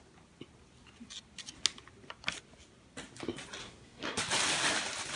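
Plastic wrapping of a cheese pack crinkling as it is handled: scattered crackles and clicks, then just over a second of continuous rustling near the end, the loudest part.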